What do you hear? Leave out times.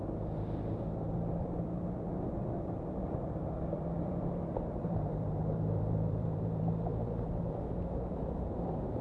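Traffic heard from a moving bicycle: a steady low rumble.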